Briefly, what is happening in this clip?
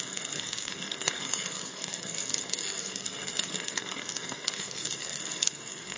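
Stick-welding arc from a 1/8-inch 7018 rod at about 120 amps, crackling and sizzling steadily with many small pops as a vertical-up pass is run.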